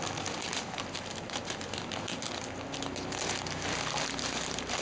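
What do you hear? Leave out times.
Bubble wrap and plastic wrapping crinkling and rustling under hands.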